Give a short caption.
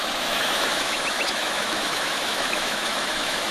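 Shallow rocky creek flowing right past the microphone at water level: a steady rushing, babbling stream.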